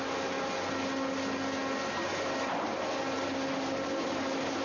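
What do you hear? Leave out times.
Mill machinery running steadily: a log-feed chain conveyor and its drive make a constant mechanical noise with a steady hum.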